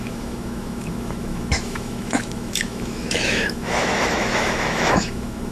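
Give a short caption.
Close-miked eating: a person taking a forkful of biryani and butter chicken, with faint chewing, lip and mouth sounds and small clicks of the fork.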